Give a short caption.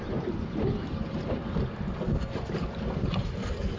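Wind buffeting the microphone aboard a small boat at sea, a steady low rumble.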